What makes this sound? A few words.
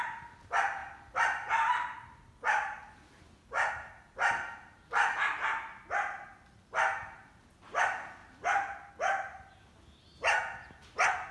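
coyote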